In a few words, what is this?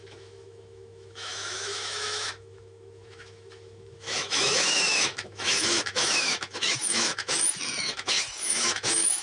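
cordless drill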